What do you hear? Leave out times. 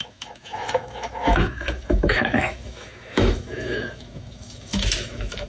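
Stick blender running steadily in a bowl of soap batter.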